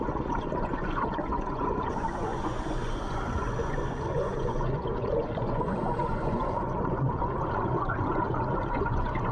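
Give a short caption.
Underwater sound of a scuba diver breathing through a regulator.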